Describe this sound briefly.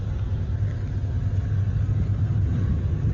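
An engine idling steadily, a low even hum.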